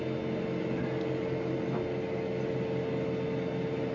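Steady hum of running bench test equipment, cooling fan and mains hum, with one strong steady tone. A couple of faint clicks come about a second and two seconds in as the power supply's rotary voltage knob is turned.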